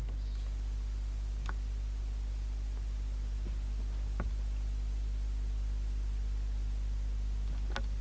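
Steady electrical mains hum with faint hiss, broken by a couple of faint clicks and one sharp click near the end, the loudest sound here.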